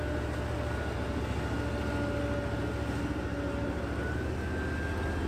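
Heavy diesel engine of an amphibious bridging vehicle running steadily under load as it moves through the water, a deep even rumble with a faint steady whine above it, over the rush of churning water.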